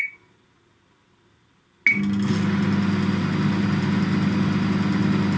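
Touch keypad of an Elektrohelios HC776 microwave oven beeping once, then a second beep about one and a half seconds in as the oven starts and runs with a steady hum over a rushing fan noise. It sounds rather good, with no horrible magnetron sounds now that the arc-burnt contact has been cleaned.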